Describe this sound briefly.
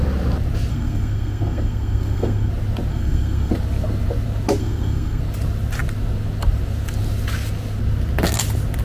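A steady low rumble, with a few sharp clicks scattered through it as a heavy power cord and plug are handled at the battery unit.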